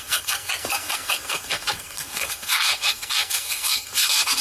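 Round foam ink blending tool rubbed in quick strokes over the edge of a paper tag, distressing it with ink. It makes about six faint swishes a second for the first two seconds, then slower, softer rubbing.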